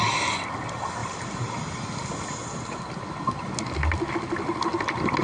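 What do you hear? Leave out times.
Scuba diver breathing through a regulator underwater.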